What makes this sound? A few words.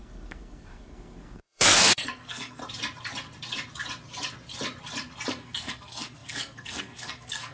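dog drinking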